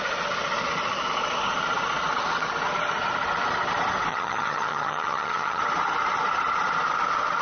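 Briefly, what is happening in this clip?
Homemade thread-winding machine driven by an electric fan motor, running steadily: a constant motor hum with the whir of the belt-driven spinning drum.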